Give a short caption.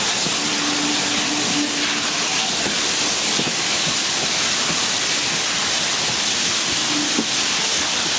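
Several steam locomotives working hard at the head of a train: a loud, steady mix of exhaust and hissing steam, heard from a carriage window along with the rush of the moving train.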